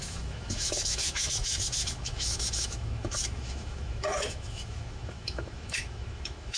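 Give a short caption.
A paper towel soaked in rubbing alcohol being rubbed over old battery adhesive residue on the metal inside of a laptop case.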